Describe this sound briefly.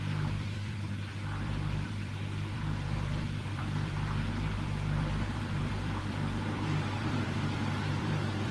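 Hoover Dynamic front-loading washing machine turning its drum on a delicate 40 °C wash, laundry tumbling.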